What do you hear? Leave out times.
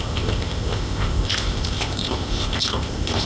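Close-miked chewing and mouth sounds, with scattered small crackles and wet clicks, over a steady low hum.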